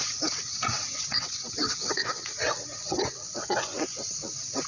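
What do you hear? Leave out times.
Native pigs, a sow with her piglets, grunting over and over in short, irregular sounds while they forage in leaf litter, with a steady high hiss underneath.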